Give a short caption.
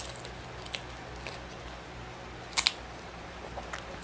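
Crisp pork chicharon (fried pork rind) crunching as it is broken and eaten: a handful of sharp cracks.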